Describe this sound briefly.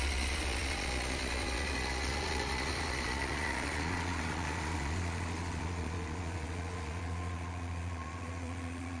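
V/Line N-class diesel locomotive, with its EMD two-stroke V12, running loud as it hauls a passenger train past along the platform.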